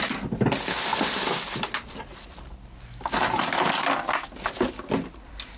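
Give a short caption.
Handling noise on a workbench.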